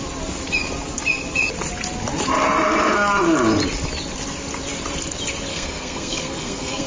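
A cow moos once, a single call of about a second and a half that drops in pitch as it ends.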